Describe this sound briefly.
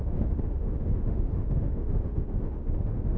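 Steady heavy wind noise rushing over the microphone of a BMW R1150GS motorcycle riding at highway speed, with the bike's boxer-twin engine running faintly beneath it.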